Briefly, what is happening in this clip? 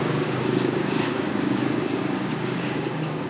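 A steady low mechanical drone, like a motor running, with a few faint clicks.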